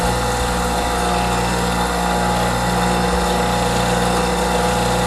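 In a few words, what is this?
bench grinder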